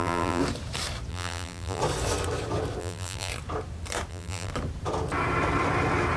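Small paper stickers being peeled off their backing sheet and handled: irregular crinkling, rustling and peeling, with one sharp click a little past three and a half seconds in.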